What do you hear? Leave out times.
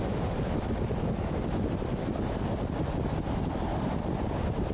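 Wind buffeting the microphone over the road noise of a moving car: a loud, steady, low rumble.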